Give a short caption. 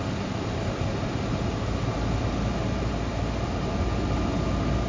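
Steady road and engine noise heard inside a moving car's cabin at highway speed: a low rumble of tyres and engine with wind.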